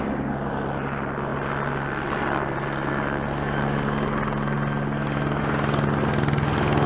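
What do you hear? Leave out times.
A helicopter flying, its rotor beating in a rapid steady chop over a low drone.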